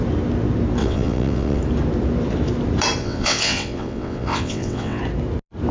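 Metal spoon and fork clinking and scraping against a dinner plate: three sharp clinks about three seconds in, the first the loudest, then a few fainter taps.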